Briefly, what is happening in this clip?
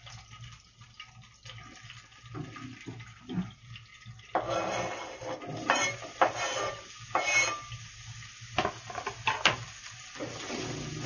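Oil heating quietly in a wok on a gas burner, with scattered small clicks.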